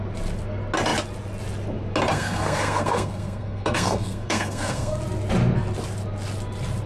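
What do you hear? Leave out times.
Metal spatula stirring and scraping a thick semolina and potato mixture around a kadai, with a handful of short louder scrapes against the pan as the mixture is cooked down dry.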